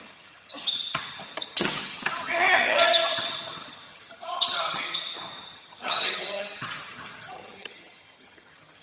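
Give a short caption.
A basketball dribbled and bouncing on a hard indoor court, with irregular sharp knocks, amid players' voices calling out.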